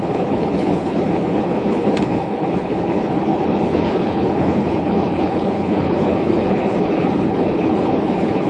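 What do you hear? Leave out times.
Steady engine and tyre rumble heard inside the cab of a vehicle driving at road speed.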